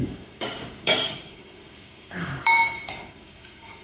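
Metal spoons and forks clinking against ceramic plates and serving dishes as food is dished out, a handful of separate clinks, one about two seconds in ringing briefly.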